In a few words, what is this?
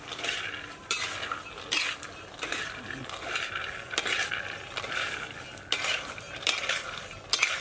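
cooking pot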